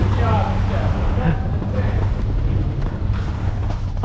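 Steady low hum of a detachable chairlift's terminal drive machinery, with a haze of skis and wind noise over it.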